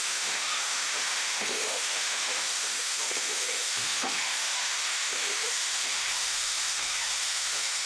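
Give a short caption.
Cured pork, dried red chillies and oyster mushrooms sizzling hard in a large wok as a metal spatula stirs them.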